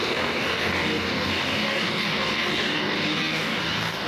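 Steady drone of road traffic: a low vehicle engine hum with road noise.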